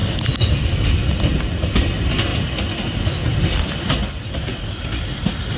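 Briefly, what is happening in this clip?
ScotRail Class 156 Super Sprinter diesel multiple unit rolling past at low speed, its wheels clicking over points and rail joints over a low rumble.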